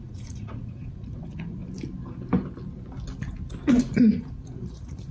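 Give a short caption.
Two people slurping and chewing forkfuls of spicy noodles, with soft wet mouth clicks.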